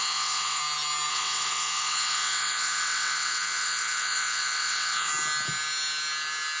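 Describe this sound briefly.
A tiny handheld electric blower runs steadily with a high motor whine, blowing wet acrylic paint outward into a bloom.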